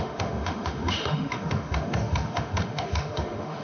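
Typing on a computer keyboard: a quick run of faint key clicks, about five a second, stopping about three and a half seconds in.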